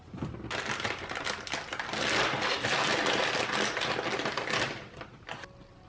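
Crinkling and rustling of a plastic dried-fruit bag being handled while raisins are taken out, a dense crackle that starts about half a second in and stops about four and a half seconds in.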